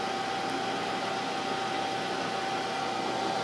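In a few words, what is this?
lathe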